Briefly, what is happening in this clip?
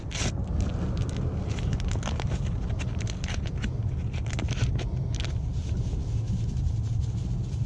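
Hands making pack bait in a plastic bucket: a paper packet and box being opened and rustled, dry breadcrumbs and Jello powder poured and scraped around the bucket, with many small crackles and scrapes.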